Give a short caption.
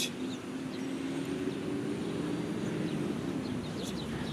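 A distant engine drones steadily, its pitch slowly wavering up and down.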